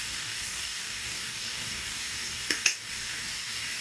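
Diced chicken and onion sizzling steadily in a hot wok, with two sharp knocks of a spatula against the pan close together a little before the end.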